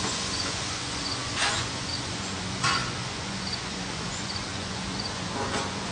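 Outdoor ambience with an insect chirping in short, evenly spaced bursts, over a steady low hum. A few light knocks come about two and three seconds in and again near the end.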